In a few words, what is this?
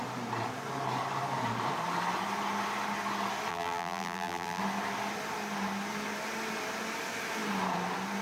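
blender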